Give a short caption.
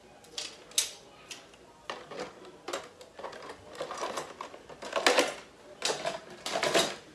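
Plastic hair combs clicking and clattering together and plastic packaging rustling as they are handled and put away: a string of light clicks and scrapes.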